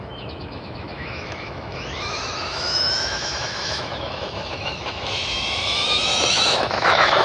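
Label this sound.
RC car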